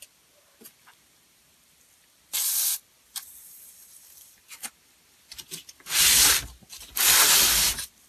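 Aerosol lubricant can spraying through its thin straw in three hissing bursts: a short one a few seconds in, then two longer, louder ones near the end. Small clicks and knocks of handling come between them.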